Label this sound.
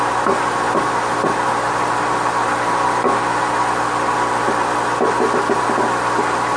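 turkey baster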